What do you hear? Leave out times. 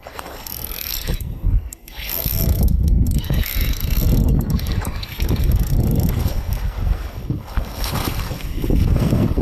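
Spinning reel being cranked, its drag ratcheting, while a hard-fighting fish is played on the line; wind rumbles on the microphone.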